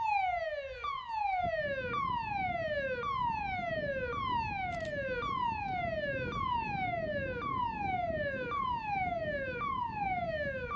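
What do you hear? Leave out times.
Lifeboat station assembly siren calling the crew out for a launch.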